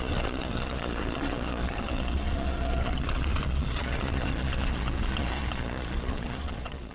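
Downhill mountain bike riding fast over a dirt and rock trail: wind buffeting the microphone as a steady low rumble, with frequent clicks and rattles from the bike and tyres. It fades out near the end.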